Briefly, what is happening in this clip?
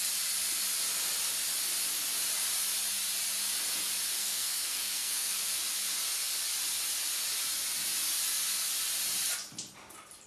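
Water from a hose spraying onto a car bonnet.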